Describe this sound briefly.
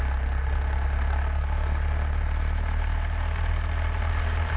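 Racing kart engine running hard, heard from on board the kart.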